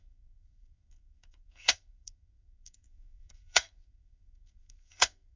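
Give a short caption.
Cartridges being unloaded from a gun magazine.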